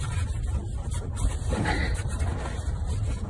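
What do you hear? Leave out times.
Shop towel rubbing and wiping the fuel filter housing of a 6.7 Cummins diesel pickup clean, an irregular scrubbing over a steady low hum.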